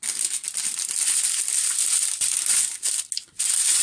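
Small plastic zip bags of diamond-painting resin drills crinkling and rustling as they are handled, with a short break a little after three seconds in.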